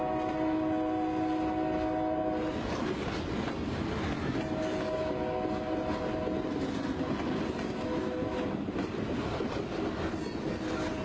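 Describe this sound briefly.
Union Pacific freight train passing.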